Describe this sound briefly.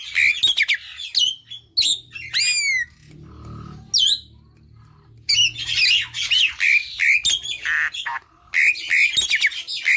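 Asian pied starling (jalak suren) singing at close range.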